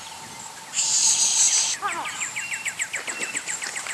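A short high hiss about a second in, then a bird singing a fast trill of rapid repeated notes, faint against the open air.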